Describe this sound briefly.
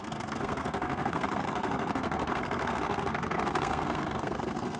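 Helicopter-mounted machine guns firing long, very rapid bursts that run together into a continuous buzz, over helicopter noise.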